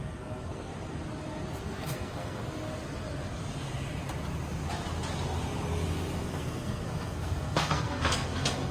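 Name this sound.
traffic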